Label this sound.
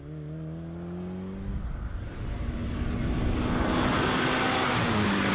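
car engine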